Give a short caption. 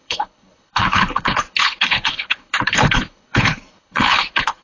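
Typing on a computer keyboard.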